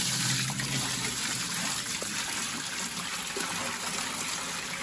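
Water poured from a plastic pot into a plastic fridge-box liner, splashing onto the water already in its bottom: a steady pour that slowly gets softer.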